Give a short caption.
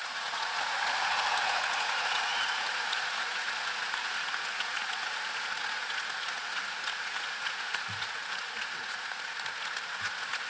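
A large audience applauding.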